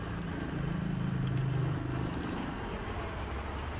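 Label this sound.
vehicle engine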